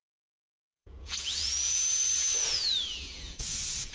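Dental drill whine starting about a second in: a high-pitched tone climbs quickly, holds steady, then slides down as it winds off over a hiss. A short burst of hiss follows near the end.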